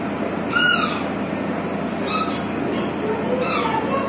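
An animal calling: three short, high-pitched calls about a second and a half apart, the first the loudest.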